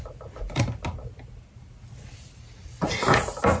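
Light knocks and clicks of PVC pipe being handled and set against a wooden table, a few in the first second and more about three seconds in.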